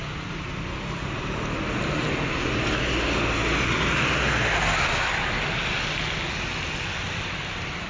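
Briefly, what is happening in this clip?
Traffic on a wet street: two vehicles pass, each a swell of tyre hiss that rises and fades.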